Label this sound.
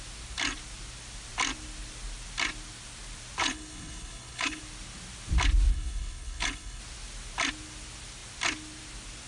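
clock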